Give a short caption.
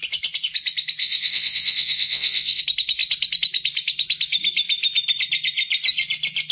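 Fischer's lovebird singing its long 'ngekek' chatter.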